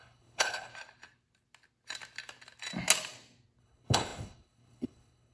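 Steel and friction clutch plates from a Ford 4R70W transmission's forward clutch pack clinking against each other and the clutch drum as the stack is lifted out. There are separate metallic clicks, a busier run of clinks around two to three seconds in, and a sharper knock about four seconds in.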